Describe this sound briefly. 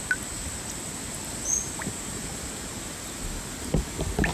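Small splashes and drips of shallow stream water as a hand moves pebbles under the surface.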